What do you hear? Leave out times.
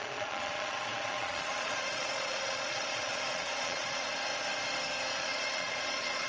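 CNC router's VFD-driven spindle running and cutting slots through melamine-faced particleboard, a steady whine with several tones over a rushing noise, with the dust extractors running.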